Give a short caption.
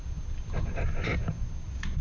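Plastic hotel key card being pushed into and pulled out of a door's card-slot lock, making scattered light clicks and taps.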